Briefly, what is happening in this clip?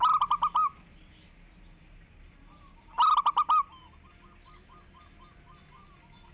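Zebra dove (perkutut) cooing.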